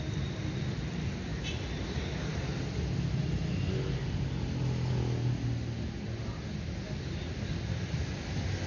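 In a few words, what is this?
diesel locomotive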